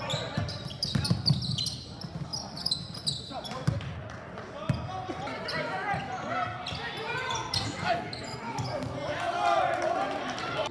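A basketball bouncing on a hardwood gym floor during play, a series of sharp thuds, with players' and spectators' voices echoing in the gym.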